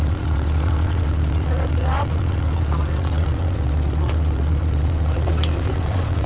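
Cessna 172's piston engine and propeller running with a loud, steady drone.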